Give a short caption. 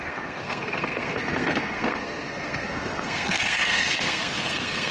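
Rattling and clicking of bicycles and cycle rickshaws on a wet road over a steady outdoor hiss, with a few sharp knocks scattered through.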